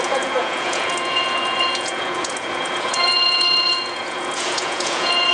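Many thin streams of water pouring and dripping from the open flanged end of a large steel pipe and splashing below, a steady rushing patter. Over it a high machine whine comes and goes about every two seconds, each time for about a second.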